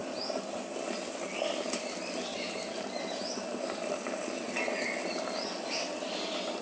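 Water boiling in a steel pot on a gas burner turned up to full flame, a steady hiss with small bubbling pops, as rice-flour fara dumplings are lowered into it. A couple of faint clicks come about two and five seconds in.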